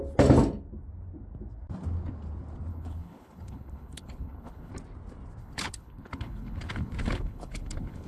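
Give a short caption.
Handling noise from a weathered wooden stick.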